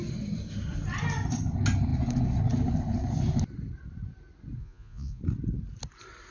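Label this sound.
stove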